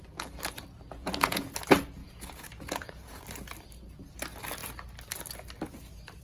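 Plastic hardware bag crinkling and rustling irregularly as a screw is fished out of it, with small clicks of the parts, loudest a little over one and a half seconds in.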